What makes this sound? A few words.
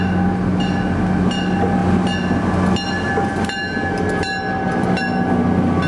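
train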